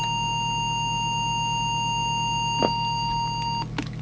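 Steady 1 kHz test-oscillator tone modulating a TTI TCB555 CB transmitter while its FM deviation is set, over a low hum. There is one brief click partway through, and the tone cuts off near the end.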